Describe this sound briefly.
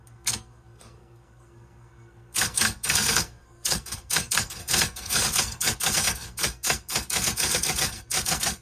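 Brother Correct-O-Ball XL1 electric typewriter being typed on: fast runs of keystrokes, broken by a pause with a few single strikes before the typing picks up again. The machine's motor hums steadily under and between the strokes.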